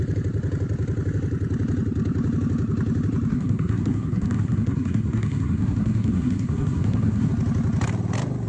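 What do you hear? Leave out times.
Custom Harley-Davidson V-Rod's V-twin engine idling while parked, loud and steady.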